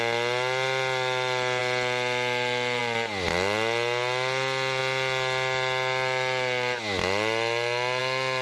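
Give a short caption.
A Stihl chainsaw rip-cutting a large coconut log lengthwise, running at high revs under load.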